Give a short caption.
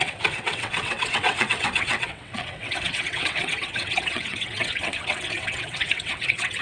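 Wire balloon whisk beating yogurt in a plastic bowl.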